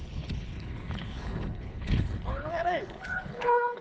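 Mountain bike descending a leaf-covered dirt trail: wind noise on the helmet microphone and steady tyre rumble, with a few short knocks from the bike. A rider's voice calls out over it in the last second and a half.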